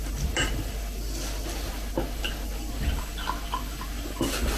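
A few light clicks and knocks of a small glass teapot and a ceramic mug being handled on a table, the sharpest about half a second in. Near the end tea starts to pour from the teapot into the mug.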